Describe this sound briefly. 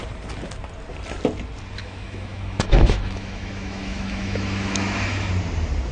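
A few light clicks.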